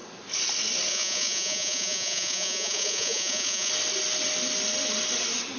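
Surgical power drill running steadily at high speed, driving a Kirschner wire (K-wire) across the fracture to fix it. It starts just under half a second in, keeps one steady tone, and stops shortly before the end.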